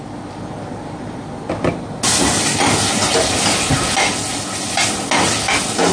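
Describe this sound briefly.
Liquid poured from a plastic tub through a mesh strainer into a glass pitcher: a splashing stream whose pitch rises steadily as the pitcher fills.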